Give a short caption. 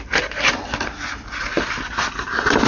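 Soft rustling and light crinkles of patterned designer paper being folded and creased with the fingers.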